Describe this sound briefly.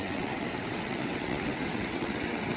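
Wind blowing across the microphone: a steady rushing noise with a restless low rumble.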